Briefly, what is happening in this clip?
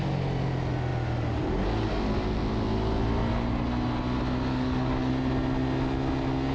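Engine of a stock Suzuki GSX-R125, a small single-cylinder four-stroke, heard from on board while riding.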